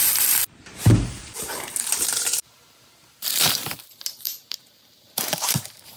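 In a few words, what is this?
steak sizzling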